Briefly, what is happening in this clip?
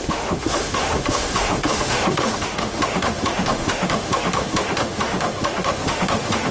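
Steam locomotive's compound air compressor working, each stroke a puff of hissing steam exhaust.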